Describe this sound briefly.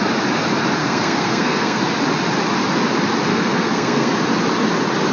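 Waterfall of white water cascading over rocks.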